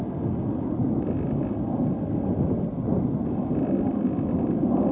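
Steady low rumble of a Wizz Air Airbus A320-family jet airliner's engines at climb power shortly after takeoff.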